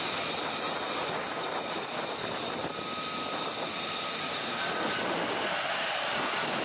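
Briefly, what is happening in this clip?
F-35C's Pratt & Whitney F135 turbofan running with a steady jet whine over a rushing noise.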